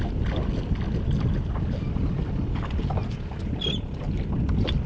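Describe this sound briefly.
Wind buffeting the microphone and small waves slapping against a small boat's hull, with scattered light clicks and splashes as a hooked fish is worked to the boat.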